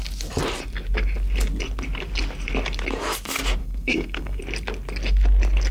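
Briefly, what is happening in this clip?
Close-miked chewing and crunching with wet, sticky mouth sounds as a cheese-sauce-coated bite of food is eaten.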